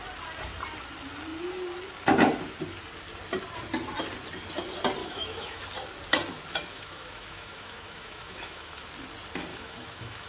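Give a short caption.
Tomato-and-spice masala sizzling in an aluminium karahi while a wooden spatula stirs it, knocking against the pan now and then.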